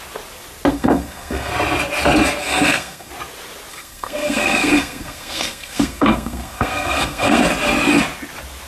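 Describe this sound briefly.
Metal bench plane shaving long-dried oak.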